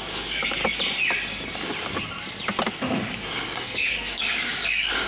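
Small birds chirping repeatedly, with scattered sharp clicks among the calls.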